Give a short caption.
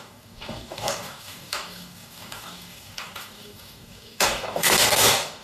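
Makeup compacts and a brush being handled: a few light taps and clicks.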